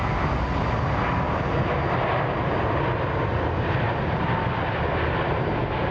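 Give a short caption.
Boeing 777-300 jet engines at takeoff thrust during the takeoff roll: a loud, steady rush of engine noise with a whining fan tone over it.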